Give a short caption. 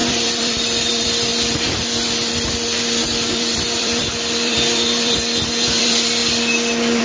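A grinding machine running steadily: a constant motor hum under the continuous rasping hiss of the wheel grinding.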